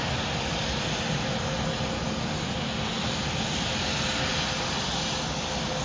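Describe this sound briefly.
Sukhoi Superjet 100 jet airliner rolling along the runway, its two SaM146 turbofan engines running steadily with a hum and a whine.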